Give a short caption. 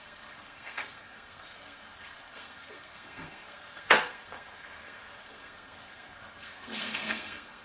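Dishes being washed by hand in a kitchen sink.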